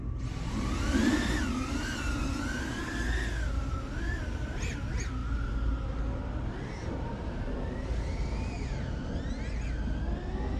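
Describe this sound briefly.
A 5-inch FPV quadcopter's brushless motors spinning 3-inch five-blade propellers.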